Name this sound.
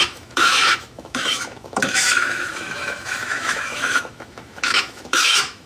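spoon stirring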